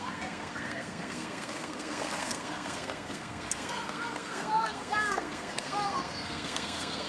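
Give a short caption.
A crowd of children shouting and calling out during a contest.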